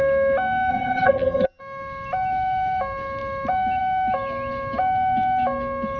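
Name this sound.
crossing alarm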